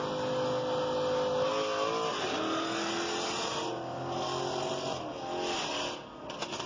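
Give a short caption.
Dodge 6.4-litre 392 HEMI V8 engines accelerating hard side by side, one of them straight-piped, heard from inside a car's cabin. The engine pitch climbs and breaks off between gears.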